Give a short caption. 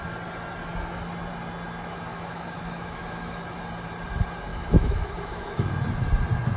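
Heat gun running, a steady fan whir with even hiss and a low hum, blown over wet resin on an ocean resin pour.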